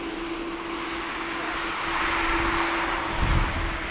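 Boeing 737-800 freighter's CFM56-7B turbofan engines at takeoff thrust as the jet lifts off and climbs away: a steady jet roar over a constant low hum. The roar swells about two seconds in, and a deep rumble grows louder near the end.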